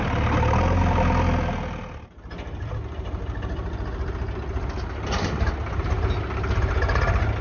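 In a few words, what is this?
diesel engine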